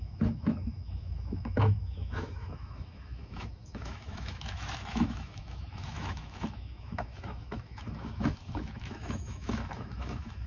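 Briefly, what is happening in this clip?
Outdoor rural ambience: scattered knocks, clicks and rustling.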